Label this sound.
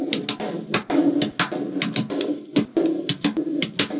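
magnetic balls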